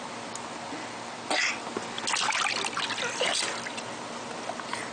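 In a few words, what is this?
water splash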